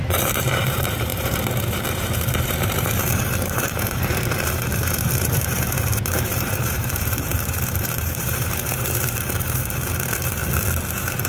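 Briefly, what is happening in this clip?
Shielded metal arc (stick) welding with a Lincoln Excalibur 7018 1/8-inch electrode on an overhead fillet weld.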